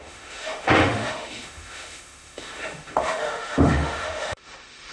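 A silicone spatula stirs flour into bubbling melted butter in a nonstick frying pan to make a roux. It scrapes over a light sizzle, with two louder strokes about a half and three and a half seconds in.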